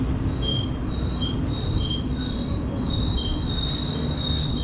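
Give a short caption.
Freight train of container flatcars rolling steadily past, with wheels rumbling on the rails.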